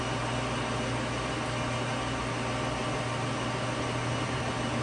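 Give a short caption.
Clausing Metosa C1340S gap lathe running with its spindle turning and the carriage under power feed: a steady, even hum and whir from the motor and gearing.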